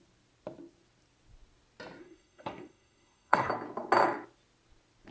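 Cleaver chopping through banana onto a wooden cutting board, a few separate knocks. Then two louder ringing clinks come about three seconds in, as a glass bowl is set down on the counter.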